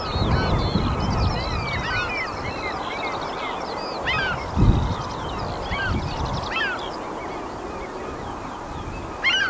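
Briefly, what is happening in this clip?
A flock of geese honking, many calls overlapping throughout.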